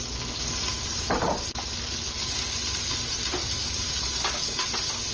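Diced bacon, onion and garlic sizzling steadily in olive oil in a pot on medium heat, with a few light clicks of a utensil against the pot as it is stirred.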